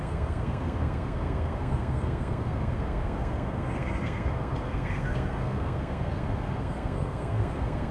臺北機廠, Taiwan - Birdsong
Factory in this area in the future will be demolished, Disused railway factory
Zoom H2n MS + XY
26 September 2014, ~15:00